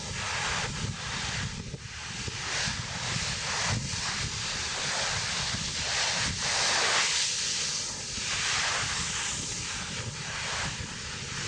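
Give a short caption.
Strong wind rushing over the microphone: a loud, rough roar that swells and eases in gusts, over a faint steady hum.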